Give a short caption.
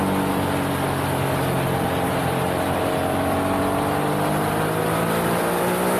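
Yamaha XSR900's inline three-cylinder engine under hard track riding.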